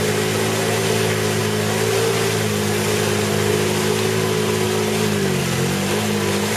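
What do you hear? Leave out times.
ATV engine held at high revs while driving through deep mud.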